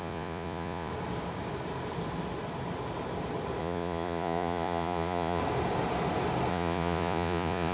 recording of a gliding flight around kievit airport (Hasselt) in aircraft Twin Astir II. Recorded with zoom H5 This recording has been edited to a 15min. piece.
Hasselt, Belgium, 6 May 2017